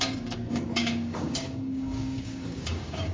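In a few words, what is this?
electrical conduit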